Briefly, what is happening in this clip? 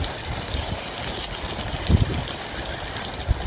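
Octopus and vegetables sizzling on a hot foil-lined barbecue plate.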